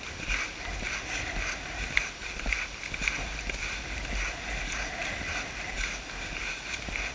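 Horse moving at a steady pace on grass, its hoofbeats coming as soft pulses about twice a second, with wind rumbling on the rider's microphone.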